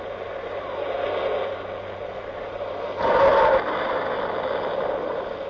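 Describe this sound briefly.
Ground fountain fireworks spraying sparks with a steady hiss that swells a few times into louder bursts.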